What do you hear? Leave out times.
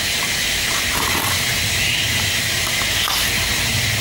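A small cardboard box being handled: a few scattered light taps and clicks over a steady hiss.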